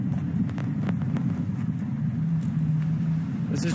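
Steady low rumble of road traffic, with a few faint clicks. A man's voice comes in near the end.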